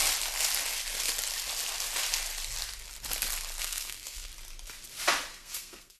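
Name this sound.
foil wrapper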